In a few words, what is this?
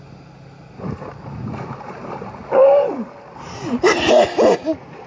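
splash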